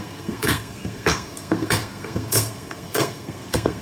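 Shampoo slime being pressed with the fingers, giving a sharp sticky pop or click each time, about six in a row at an even pace of roughly one every two-thirds of a second.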